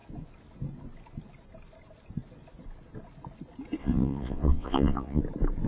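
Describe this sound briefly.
Muffled water swirling and low, irregular knocks heard underwater, from a hand and a smallmouth bass moving in the river current.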